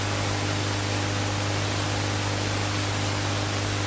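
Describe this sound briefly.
Steady, even hiss with a low hum underneath, the noise of an open sound system or recording chain with no one talking.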